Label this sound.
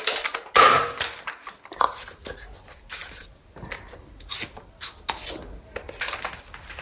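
toy blaster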